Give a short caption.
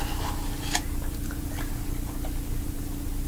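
A metal spoon clicking and scraping lightly against a yogurt cup while yogurt is eaten.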